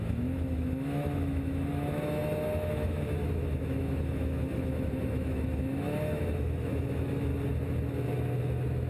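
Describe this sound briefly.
Snowmobile engine running close up while riding along a trail, its pitch rising and falling with the throttle.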